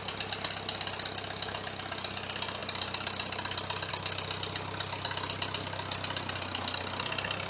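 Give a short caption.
Farmall H tractor's four-cylinder engine running steadily as the tractor pulls slowly forward.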